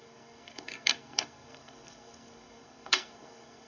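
A few short clicks and taps of pencils and drawing tools being handled and set down on the table: a couple about a second in and a sharper one near the end, over a faint steady hum.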